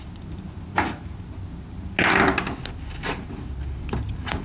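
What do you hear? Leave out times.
Lockpicking a Burg Wächter Alutitan aluminium padlock: a metal pick and tension wrench scraping and ticking faintly in the keyway, with hand-handling noise.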